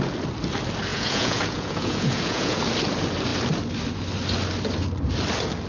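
Plastic wrap, bubble wrap and clear bags rustling and crinkling as hands dig through packaging waste in a dumpster.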